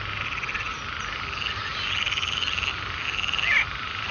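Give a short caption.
A chorus of frogs croaking at night.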